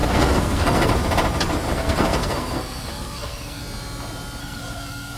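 Inside a London double-decker bus: road rumble and cabin rattles for about three seconds, fading as the bus slows, leaving a steady hum with a few held tones.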